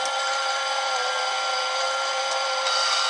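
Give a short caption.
Drill press cutting holes in sheet steel.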